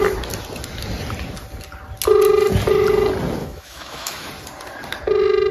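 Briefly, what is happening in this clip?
Telephone ringback tone playing from a smartphone held on speaker while a call waits to be answered.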